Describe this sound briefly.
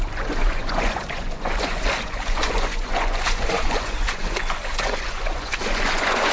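Shallow stream running.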